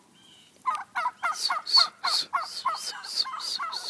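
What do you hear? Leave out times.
A flock of domestic turkey toms gobbling over and over, several at once.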